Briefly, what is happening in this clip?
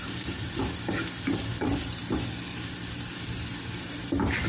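Chopped garlic sizzling in hot oil in a pan, stirred and scraped with a wooden spatula, with frequent knocks of the spatula against the pan.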